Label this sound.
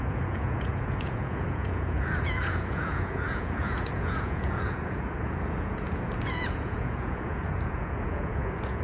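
bird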